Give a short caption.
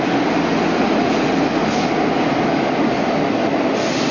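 Stockholm metro train running through a tunnel, heard from inside the car: a steady rumble of wheels on rails with a faint whine and scattered short clicks.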